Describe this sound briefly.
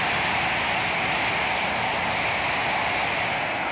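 CRH5 high-speed train passing at speed without stopping: a loud, steady rush of air and wheel-on-rail noise.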